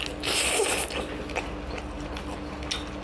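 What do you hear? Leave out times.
Close-miked eating sounds.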